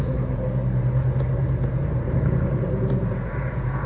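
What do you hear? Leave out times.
Steady low rumble with a constant low hum, typical of distant traffic or an engine running some way off.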